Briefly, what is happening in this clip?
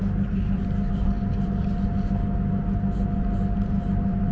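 Great Pyrenees puppy gnawing on a plush bone toy and a rope toy: faint soft chewing and rustling over a steady low hum.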